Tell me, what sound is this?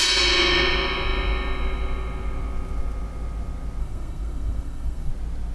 Sound effects > Objects / House appliances
Hitting metal staircase 5
Hitting the metal part of the staircase in my apartment building.
Echo, Metal, Metallic, Staircase, Stairs